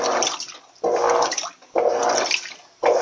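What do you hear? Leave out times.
Electrolux Turbo Economia 12 kg (LTE 12) top-loading washing machine agitating a load of microfiber blankets in deep water.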